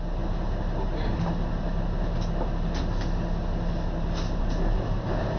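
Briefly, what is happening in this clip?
Mercedes truck's diesel engine idling, heard from inside the cab.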